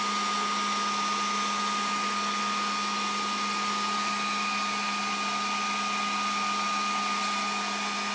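Makita 18V cordless heat gun (DHG181) running steadily on its high setting, a constant rush of blown air with a thin high whine from its fan motor, as it heats PVC electrical conduit until it goes soft.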